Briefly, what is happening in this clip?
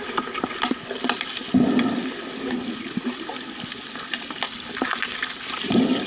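Underwater hockey heard through a submerged camera: steady water and bubble noise with scattered sharp clicks and clacks of sticks and puck on the pool floor.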